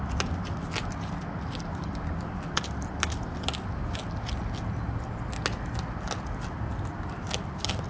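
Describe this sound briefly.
Raccoon eating dry pet-food kibble close up: irregular sharp crunches and clicks as it bites and chews the pieces, over a steady low rumble.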